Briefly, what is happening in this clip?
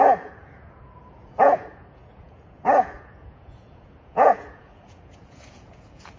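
A dog barking.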